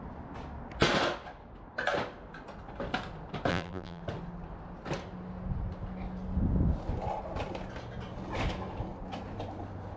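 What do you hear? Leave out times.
Irregular knocks, taps and clatter from handling and fixing a telephone cable run along timber beams and brickwork, with a steady low hum underneath.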